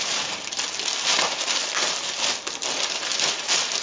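Plastic clothing packaging bag crinkling and rustling as it is handled and pulled open, in irregular bursts of crackling noise.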